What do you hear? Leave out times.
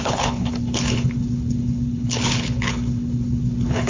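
Irregular light clicks and taps of small dental instruments and supplies being handled and set down on a tabletop.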